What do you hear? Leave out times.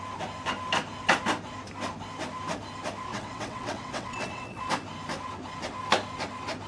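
HP Smart Tank 7605 inkjet printer printing a double-sided job.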